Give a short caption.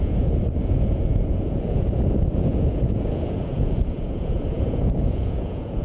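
Rushing airflow buffeting the microphone of a camera on a paraglider in flight: a loud, low rumble of wind noise that swells and eases in gusts.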